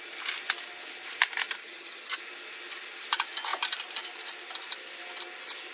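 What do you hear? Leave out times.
Irregular clicks, taps and light metallic rattles of hands and tools working sheet-metal furnace parts and screws, as a panel and the burner shield of a gas furnace are taken off.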